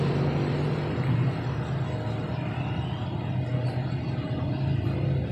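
A steady low mechanical hum that runs throughout.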